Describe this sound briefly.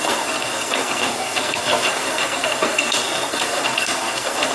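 AEG Öko-Lavamat 86760 front-loading washing machine in its wash phase, the drum turning and tumbling wet laundry through water, with a steady high whine and a few sharp clicks.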